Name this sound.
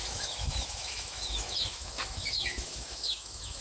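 bird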